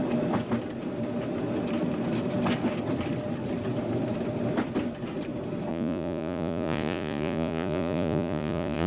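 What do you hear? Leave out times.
Train running along the line, its wheels clicking irregularly over the rail joints above a steady drone.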